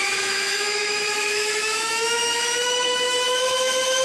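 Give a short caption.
Twin electric ducted fans of an E-flite F-15 RC jet, six-blade fans on BL420 brushless motors, spooling up on a static thrust test.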